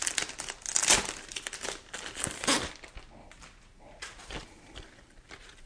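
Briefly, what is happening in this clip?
Pinlock lens-insert packaging crinkling and rustling as it is opened and the lens and its paper instruction sheet are slid out.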